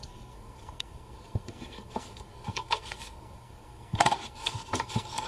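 Cardstock being handled and folded: faint rustles and light taps, with a louder burst of paper crackling and clicks about four seconds in.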